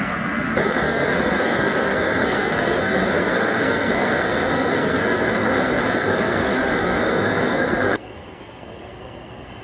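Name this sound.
camp stove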